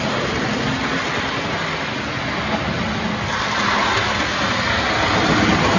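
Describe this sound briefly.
Model electric locomotive (DB class E103) and its TEE coaches running along a model railway: a steady rushing of wheels on the track with a faint low motor hum.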